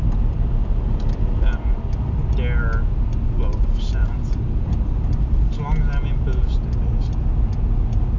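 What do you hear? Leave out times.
A 2004 Seat Ibiza 1.8 20-valve turbo four-cylinder being driven, heard from inside the cabin: a steady low engine and road rumble.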